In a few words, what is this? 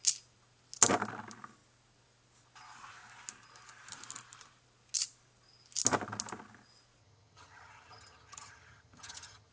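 dice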